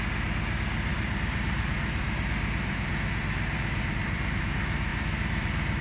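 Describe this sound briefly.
Steady, unchanging drone of running processing-plant machinery: a low hum with a thin high whine above it.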